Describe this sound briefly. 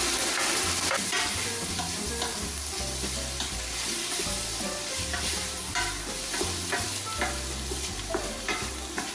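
Sliced tofu frying in sesame oil with garlic and onion in a hot wok, a steady sizzle, with a utensil knocking against the pan now and then as it is stirred.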